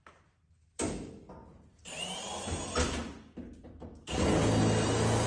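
Welding on the truck cab's sheet steel: a crackling arc in three bursts, a short one about half a second in, a second of about a second, then a steadier and louder bead of about two seconds near the end, with a low hum beneath it.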